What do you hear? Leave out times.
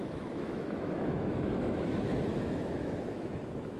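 Ocean surf breaking and washing up the beach.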